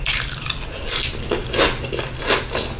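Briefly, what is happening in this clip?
Close-miked eating: irregular crisp crunches, clicks and wet chewing as a person bites and chews food.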